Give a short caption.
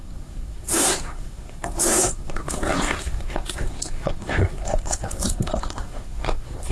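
Close-miked eating of Paldo bibim noodles with crunchy toppings: chewing and crunching with many small clicks.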